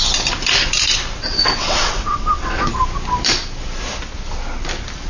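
Small metal clicks and taps of hand tools working at a snow thrower's carburetor, with one sharp click a little past halfway and a faint, falling squeak just before it.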